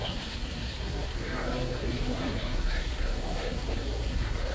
On the market square. First the sound of some passengers crossing the square then distant hour bells from the castle and old town hall followed by the evening bells of the new town hall. Its 10 p.m.
soundmap d - topographic field recordings and social ambiences
Rudolstadt, Germany, 6 October 2011, 14:10